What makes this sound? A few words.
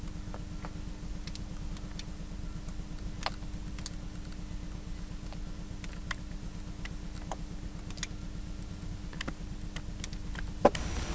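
drone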